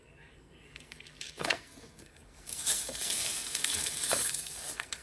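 Paper shopping bag and tissue paper rustling and crinkling as a hand rummages through them, loudest in the middle, with a sharp knock about one and a half seconds in and another near the end of the rustling.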